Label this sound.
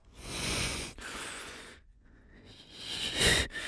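breathing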